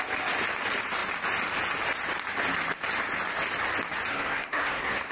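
An audience applauding, dense, steady clapping.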